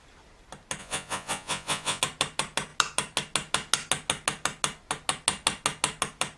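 Small hammer tapping the end of a silver hinge pin to rivet it: two knocks, then a long even run of light, rapid taps, about seven a second, stopping near the end. The many light taps slowly spread the pin end into a domed mushroom head that closes the hinge.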